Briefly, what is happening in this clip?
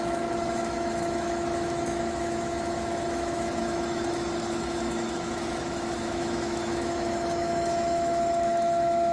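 Hankook PROTEC-9NC CNC lathe running while turning a steel shaft: a steady machine hum with a clear pitched tone over the noise of the cut.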